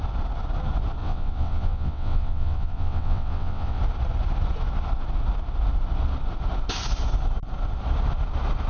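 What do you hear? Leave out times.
Bucket truck's engine running steadily at idle while the boom holds the bucket up at the pole.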